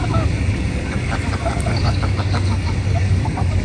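Greylag geese calling: a quick run of short, repeated honks about a second in, with a few more near the end, over a steady low background rumble.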